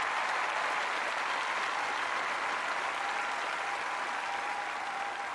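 Audience applause after a performance, a dense even clapping that slowly fades.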